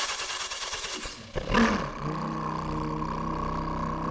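A man imitating a twin-turbo Lamborghini Huracán cold start with his mouth into a microphone inside a paper-towel roll: a hissing crank for about a second and a half, a sharp flare as the engine catches, then a steady idle hum.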